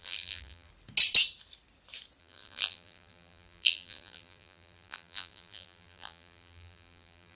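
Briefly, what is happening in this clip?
Thick slime squeezed out of a plastic bag's cut corner.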